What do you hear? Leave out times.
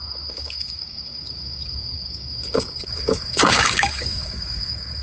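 A raccoon splashing and sloshing in the shallow water of a plastic kiddie pool.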